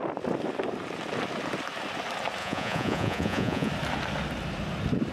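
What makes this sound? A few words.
wind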